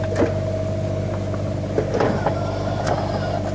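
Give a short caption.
Electric patio awning on a 2007 Tiffin Allegro Bus motorhome, its motor running steadily as the awning rolls out, with a couple of clicks.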